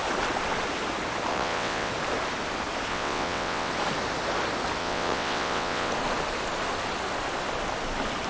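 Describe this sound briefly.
Small surf waves washing and breaking in shallow water, with water sloshing close to the microphone.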